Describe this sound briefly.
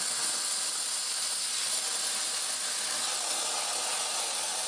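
Hypertherm Powermax 1000 plasma torch cutting steel plate on a CNC table.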